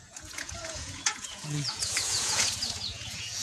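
Rustling and crackling of wet pond weed and a nylon net as the heap is sorted by hand, with scattered clicks. About one and a half seconds in, a bird gives a quick series of short, high, falling chirps.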